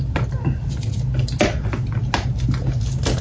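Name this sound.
plastic wrap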